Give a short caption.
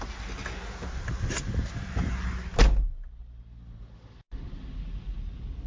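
Clicks and rustling as the driver climbs out of a VW bus.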